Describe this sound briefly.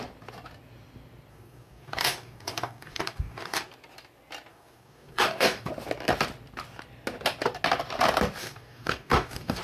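Plastic VHS and DVD cases being handled: sharp clicks, taps and rustling as the cases are picked up, opened and set down, in irregular clusters with short pauses between them.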